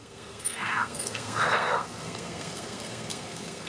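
Smashed baby potatoes frying in a pan, a low steady sizzle, with two short puffs of breath about one and two seconds in.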